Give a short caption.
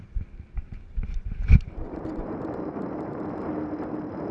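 Wind buffeting a bike-mounted camera microphone in low, uneven thumps.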